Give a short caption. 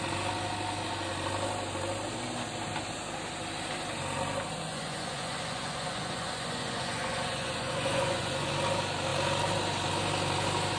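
Diesel engines running: a JCB backhoe loader at work loading soil into a tractor trolley.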